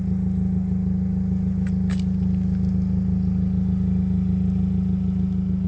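Kia ProCeed GT's 1.6-litre turbocharged four-cylinder petrol engine idling steadily in Sport mode, a constant low hum with no revving.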